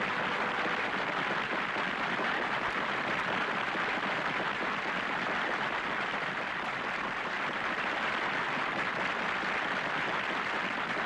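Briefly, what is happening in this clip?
Large crowd applauding steadily, a dense, even clatter of many hands that holds at one level throughout.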